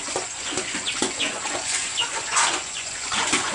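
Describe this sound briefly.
Farrowing-pen sounds: a sow at the feed trough of her metal crate.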